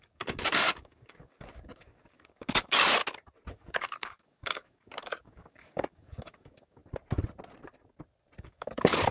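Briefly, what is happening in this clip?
Irregular scraping and knocking from hand work on a bathroom vanity unit and its wall brackets against the tiled wall, in short bursts with pauses between.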